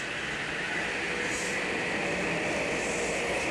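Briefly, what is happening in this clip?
Metro-North M8 electric multiple-unit train running through the station at speed without stopping.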